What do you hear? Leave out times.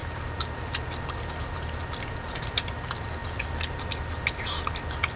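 Steady electrical hum with a faint high whine from the night-vision camera's own audio.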